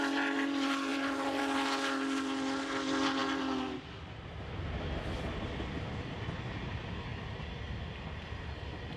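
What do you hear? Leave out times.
Steam chime whistle of Union Pacific Big Boy 4014 blowing long, steady chord blasts, broken by a few short gaps.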